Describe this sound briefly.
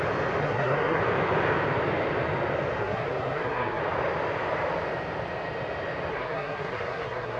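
Boeing 777-200ER jet engines and airframe on the landing roll.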